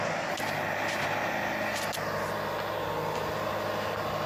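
An engine running steadily, a low even drone, with a few short high clicks in the first half.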